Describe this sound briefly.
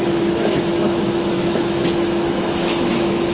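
Cabin noise inside a moving trolleybus: a steady hum under an even rumble.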